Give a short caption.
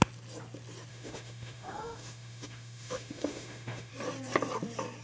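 Spoon stirring and scraping a lumpy paste of cornstarch, margarine, onion and garlic in a pan, with a light sizzle as the starch is toasted in the fat for a white sauce.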